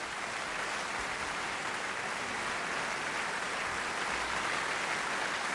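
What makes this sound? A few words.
audience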